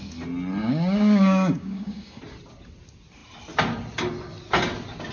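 Steer calf bawling once, a drawn-out moo of about a second and a half, followed later by two sharp knocks about a second apart.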